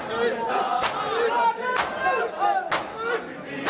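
A crowd of men doing matam, striking their bare chests with their palms in unison, a sharp slap about once a second. Many men's voices chant and shout between the strikes.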